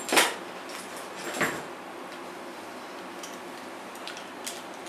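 Handling knocks and clicks of the Walkera FPV video goggles and their hard carrying case as they are taken out and the goggle arms are opened: two louder knocks in the first two seconds, then a few light clicks, over a steady hiss.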